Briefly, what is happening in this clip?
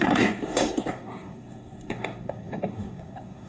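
Plastic parts of a small electrical box being handled and fitted together: scattered clicks, taps and scrapes of the plastic lid against the box.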